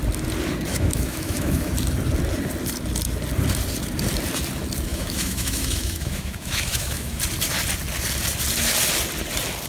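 Scuffing and rustling in sand and dry fallen leaves, from footsteps and a magnet dragged along the ground, with scattered light clicks; it drops quieter about nine and a half seconds in.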